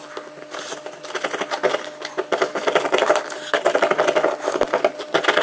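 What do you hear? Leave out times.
Small screwdriver scraping and picking softened glue out of a plastic battery-pack case.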